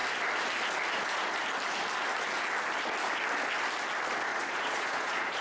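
Audience applauding steadily: many people clapping together.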